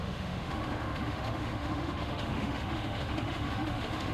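Boat engine idling steadily.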